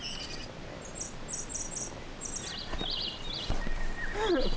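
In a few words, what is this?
birds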